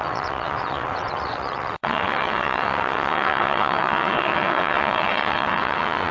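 Jet aircraft noise with a sudden cut about two seconds in: first a steady rush from an airliner on the runway, then a Cessna 525 CitationJet CJ1 business jet on approach to land, its twin turbofans giving a steady whine over a rushing noise that slowly grows louder.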